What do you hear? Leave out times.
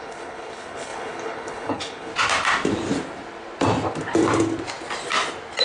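Tableware clattering: bowls, plates and utensils knocked and set down on a table.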